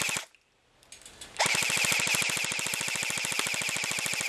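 Tokyo Marui MP5 airsoft electric gun firing on full auto: a short burst that stops about half a second in, then after a second's pause a long burst of nearly four seconds. It is a rapid, even clatter of shots with a steady high whine over it.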